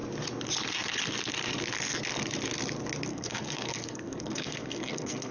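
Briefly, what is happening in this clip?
Foil Yu-Gi-Oh booster pack being crinkled and torn open by hand, a stubborn, hard-to-open wrapper.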